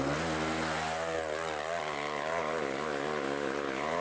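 Dirt bike engine revving hard on a steep dirt hill climb, its pitch rising and falling again and again as the throttle is worked.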